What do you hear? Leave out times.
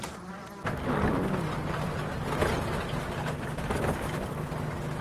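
A ride-on miniature backyard train's engine running steadily as the train rolls along the track.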